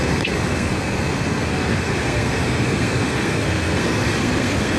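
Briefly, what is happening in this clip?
Steady rushing noise of sea wind and ocean surf.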